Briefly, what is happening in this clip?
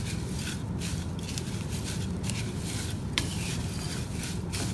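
Silicone spatula stirring flattened rice (poha) in a glass bowl: a steady run of light scrapes and clicks, with a few sharper knocks against the glass, over a low steady hum.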